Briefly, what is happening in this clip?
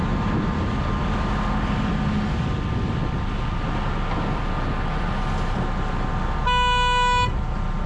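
Fishing boat's engine running steadily under wind and water noise.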